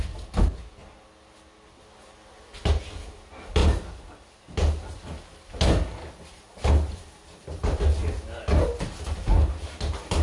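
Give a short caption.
Irregular knocks and thumps, many of them heavy, from things being handled and bumped close to the microphone, with a few short bits of voice.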